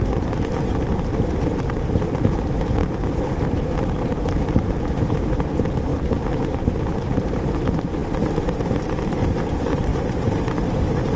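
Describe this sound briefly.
329 cotton balls on strings, each swung by a small DC motor, striking the inside wall of a large industrial tank. Together they make a dense, steady patter like rain, strongest in the low range.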